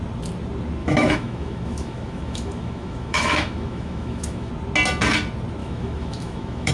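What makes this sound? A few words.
tongs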